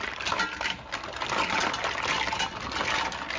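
Black mussels tipped from a bowl into a stainless steel pot, their shells clattering against each other and the pot in a dense run of clicks and rattles.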